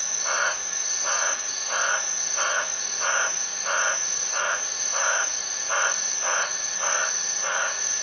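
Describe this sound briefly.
Insects chirping steadily in a high, even rhythm.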